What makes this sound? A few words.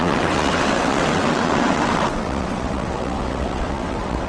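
traffic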